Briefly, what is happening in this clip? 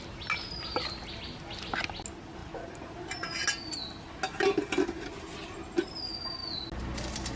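Marinated chicken being mixed by hand in a steel bowl, with a spoon clinking on the metal and bursts of wet squelching.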